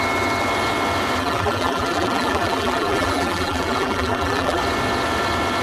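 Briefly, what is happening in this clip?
Helicopter in flight heard from aboard: a loud, steady engine and rotor drone with a constant high whine over it.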